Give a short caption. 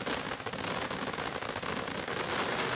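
Daylight fireworks display by La Tirrena Fireworks.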